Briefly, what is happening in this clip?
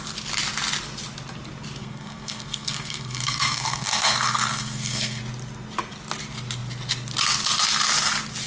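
Crunchy fried snack being bitten and chewed close to the microphone.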